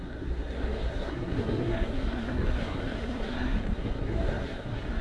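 Motorcycle engine running steadily while being ridden up a steep, winding hill road, mixed with a steady rush of road and wind noise.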